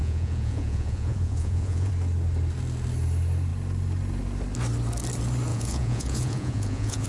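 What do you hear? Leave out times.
Sherp all-terrain vehicle's diesel engine running under way.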